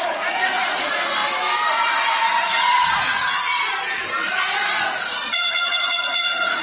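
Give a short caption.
Arena crowd shouting and cheering, many voices at once.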